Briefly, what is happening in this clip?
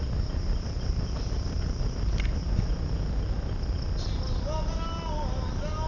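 Steady high-pitched insect chorus droning without a break, with a low rumble of wind or handling noise beneath.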